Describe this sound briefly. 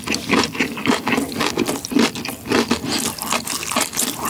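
Close-miked chewing of a crispy hash brown waffle, with many small crunches and wet mouth sounds.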